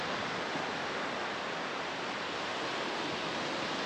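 Steady rushing noise of sea surf breaking on the beach.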